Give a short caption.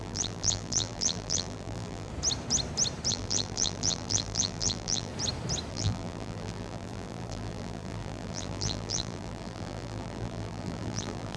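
A bird calling.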